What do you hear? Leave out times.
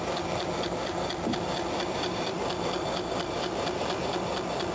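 Manual engine lathe machining a stainless steel (SUS304) screw-conveyor shaft: the machine runs steadily under cut.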